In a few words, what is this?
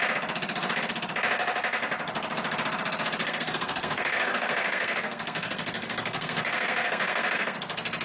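power hammer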